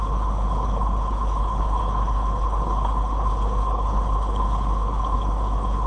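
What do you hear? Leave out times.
Steady background hum and hiss with no distinct events, the constant noise floor of the recording.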